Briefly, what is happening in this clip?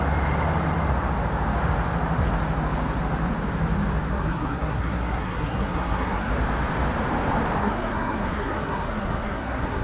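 Street traffic: car engines running and vehicles driving past over steady road noise.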